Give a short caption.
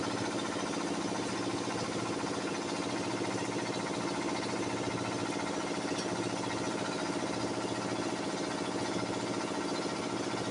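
Village posho mill running: a small stationary engine drives a maize grinding mill with a steady mechanical drone and a regular pulse.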